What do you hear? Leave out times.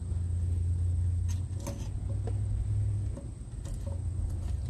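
Scattered light clicks and taps of metal parts as a clamp-on hand-crank chainsaw sharpener is fitted and adjusted on a pole saw's bar and chain, over a steady low rumble.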